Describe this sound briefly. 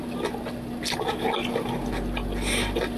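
A person slurping instant ramen noodles in several separate noisy slurps.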